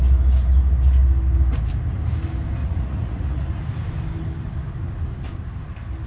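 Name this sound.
vehicle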